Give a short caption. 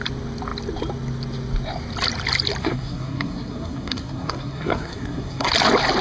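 A large grass carp splashing and thrashing in the water at the side of a boat as it is grabbed by hand.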